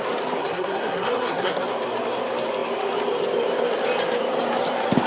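G scale model train locomotive running along its track: a steady hum and whine from its electric motor and gear drive, with a short low bump about five seconds in.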